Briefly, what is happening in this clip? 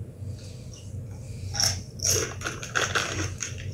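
Kettle-cooked jalapeño potato chips being crunched and chewed, in several bursts of crisp crackling with short pauses between mouthfuls.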